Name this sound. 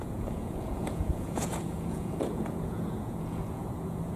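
baseball mitt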